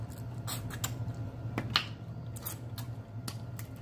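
Close-up mouth sounds of eating pig's feet: irregular sharp smacks, sucking and chewing clicks as meat is picked off the bones, over a steady low hum.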